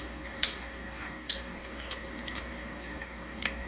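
Mouth sounds of people biting into and chewing juicy grapefruit halves: about five short, wet smacks spread through, over a faint steady hum.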